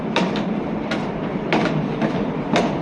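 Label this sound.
clicks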